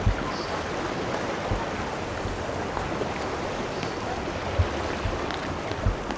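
Creek water rushing steadily as it runs over rock at the head of a waterfall, with a few soft low thumps now and then.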